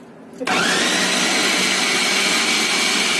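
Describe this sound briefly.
Electric mini food chopper running briefly on banana chunks, chopping them coarsely.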